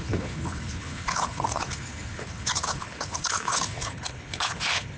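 Fork pressing a pat of butter across hot, crisp-spotted qutab flatbreads on a metal saj griddle: short crunchy scrapes in about four bunches, roughly a second apart.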